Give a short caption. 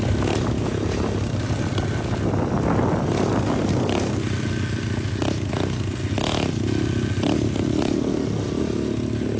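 120cc Honda-clone pit bike's single-cylinder four-stroke engine running under way, its pitch rising and falling with the throttle, with some mechanical clatter.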